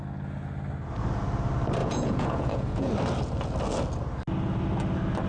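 An old pickup truck's engine idling while it warms up, with a heavy steel chain clanking and its links rattling as it is dropped into the truck bed about two seconds in.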